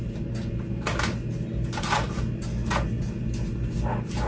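Plastic cling film crackling in several short bursts as it is stretched over a glass bowl and pressed down around the rim, over a steady low background hum.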